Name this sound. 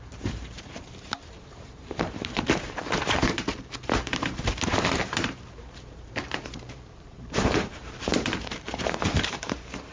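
fabric rustling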